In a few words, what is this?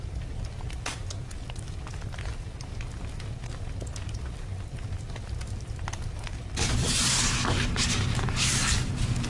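book page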